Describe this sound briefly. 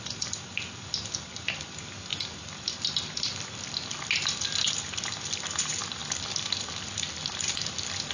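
Pastel pastries deep-frying in hot oil in a wok.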